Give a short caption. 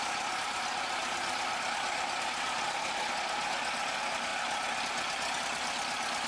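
A 1969 Volkswagen Type 3's air-cooled flat-four engine idling steadily.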